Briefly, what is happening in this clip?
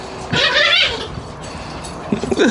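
A dog crying out during rough play.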